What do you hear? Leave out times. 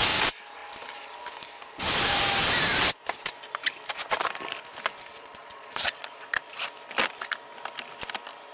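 Cordless drill running at speed, boring holes through a thin ABS plastic splitter.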